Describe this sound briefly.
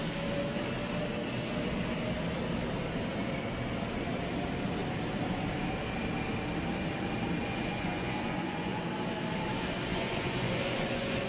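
500 series Shinkansen pulling out of the station: the rolling rumble and rush of the cars passing grows steadily louder.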